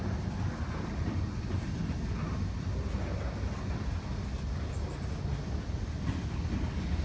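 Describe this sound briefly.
Freight cars rolling past on the rails: a steady low rumble of wheels with clicking over the rail joints.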